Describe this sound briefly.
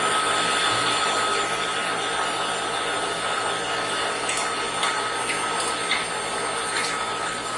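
Bosch Cookit kitchen machine's universal blade chopping cherries at speed 13.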